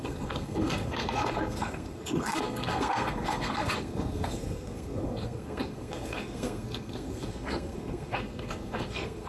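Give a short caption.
Close-miked eating sounds: chewing and lip smacking on a soft mouthful of rice and seafood.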